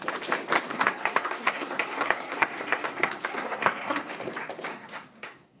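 Audience applauding, a dense patter of many hands clapping with some single claps standing out, dying away about five and a half seconds in.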